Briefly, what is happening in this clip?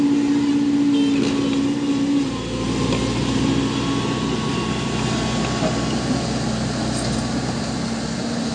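Diesel engines of a Volvo EC210D crawler excavator and a loaded Tata dump truck running hard together as the excavator's bucket pushes the truck up a steep dirt slope it cannot climb alone.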